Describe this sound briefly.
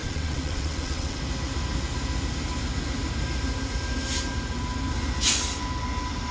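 VIA Rail passenger train passing close by: the deep rumble of its diesel locomotive and the rolling of the cars over the rails, with thin, steady wheel squeal.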